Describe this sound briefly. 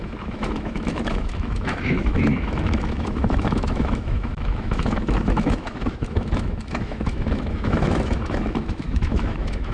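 Mountain bike descending a dirt and rock singletrack.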